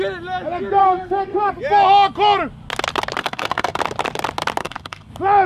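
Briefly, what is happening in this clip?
A football team claps in unison.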